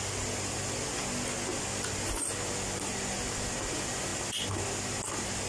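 Eating sounds: chewing, with a few sharp clicks of a spoon against a plastic food container, the loudest nearly four and a half seconds in, over a steady low hum.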